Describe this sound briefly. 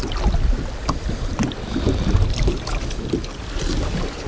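Wind buffeting the microphone in gusts, with choppy waves lapping against the side of a small fishing boat and a few short knocks.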